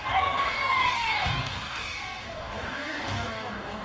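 Voices calling out and shouting in a gymnasium during a volleyball rally, with a dull thud of the ball about one and a half seconds in.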